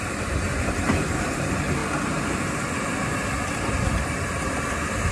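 Steam locomotive moving slowly tender-first past the platform: a steady noise of wheels and running gear, with a single knock about a second in.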